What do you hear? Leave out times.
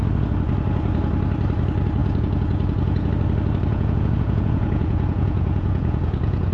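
Harley-Davidson Fat Boy's V-twin engine running steadily at low speed as the motorcycle rolls along a dirt road.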